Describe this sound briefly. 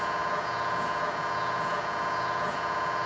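GE MRI scanner's gradient coils buzzing through a coronal T1 fast spin-echo (FSE-XL) sequence: a loud, steady tone with a regular pulsing beat repeating throughout.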